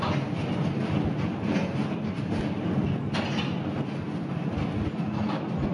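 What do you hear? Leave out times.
Small narrow-gauge steam locomotive running, heard from its footplate.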